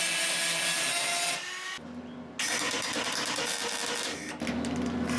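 MIG welding arc crackling as a steel repair patch is tacked into rusted car bodywork, in two bursts with a short break about one and a half seconds in.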